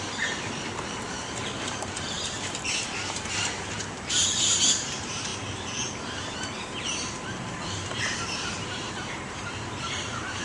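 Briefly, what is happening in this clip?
Scattered bird chirps and calls over a steady low hum.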